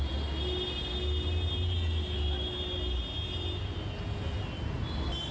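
Busy street traffic: a steady low rumble of passing vehicles, with a long held high tone through the middle.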